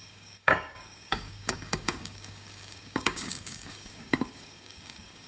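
A soufflé omelette cooking in a small nonstick frying pan: scattered sharp clicks and pops, a dozen or so, over a low steady hum.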